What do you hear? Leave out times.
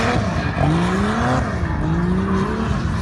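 A drift car's engine revving up and dropping back over and over as it slides around the course.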